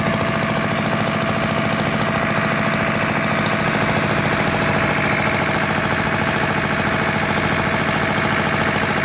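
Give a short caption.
Lister diesel engine driving a generator head, running steadily at an even speed with a fast, regular firing pulse.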